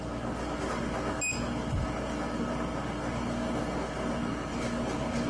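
A single short, high beep from the Creality CR6-SE printer's touchscreen as a menu button is tapped, just under one and a half seconds in, over a faint steady hum.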